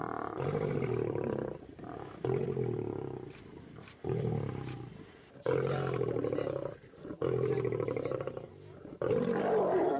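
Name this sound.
lion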